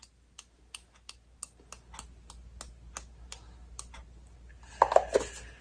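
Light clicking taps, about three a second, as paint is flicked from a paintbrush to splatter the paper, with a louder knock or clatter about five seconds in.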